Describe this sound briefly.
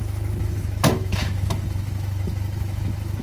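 Yamaha 115 outboard motor idling on flushing muffs while its shifting is tested.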